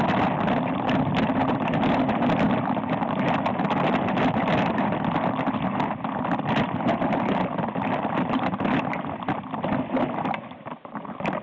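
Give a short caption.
Mountain bike riding over a rough dirt trail, heard from a camera mounted on the bike: a steady rush of wind and tyre noise on the microphone with constant rattling and knocking from the bumps.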